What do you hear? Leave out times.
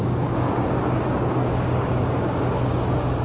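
Small sea waves breaking and washing up a sandy shore.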